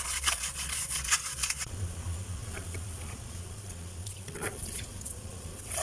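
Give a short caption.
Small stiff-bristled brush scrubbing the wet filigree of a brass wall hanging in quick back-and-forth strokes, in long runs with short pauses.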